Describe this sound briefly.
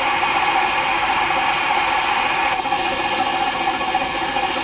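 Small electric motor and gears of a battery-powered toy train whirring steadily with a high whine.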